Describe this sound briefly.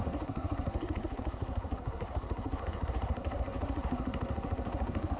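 2010 Yamaha YZ450F's fuel-injected 450 cc single-cylinder four-stroke engine idling steadily. The idle is even, with no revving. The seller calls the engine quiet and takes that as a sign that it is fresh.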